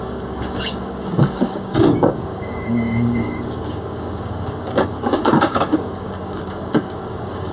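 Kitchen clatter from a plate being taken out of an overhead cabinet: a sharp knock about one and a half seconds in, then a quick run of clinks and clicks around the middle.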